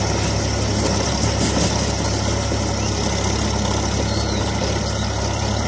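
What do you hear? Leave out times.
Sonalika tractor's diesel engine running steadily under load while it drives a Shaktiman rotavator through wet paddy-field mud.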